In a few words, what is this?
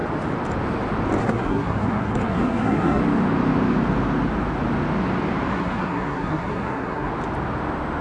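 traffic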